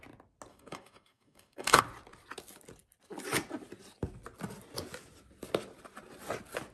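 Cardboard product box being opened by hand: flaps and paperboard inserts pulled open, scraping and rustling in irregular bursts, the sharpest about one and a half seconds in.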